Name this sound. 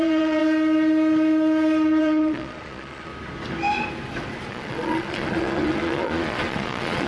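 diesel locomotive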